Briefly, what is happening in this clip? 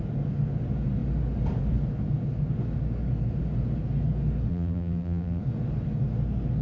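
Former JNR express-type electric train running, heard from inside the passenger car: a steady low rumble of the car on the rails, with a few sharp clicks along the way.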